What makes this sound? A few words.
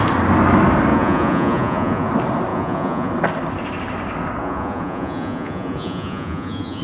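outdoor ambience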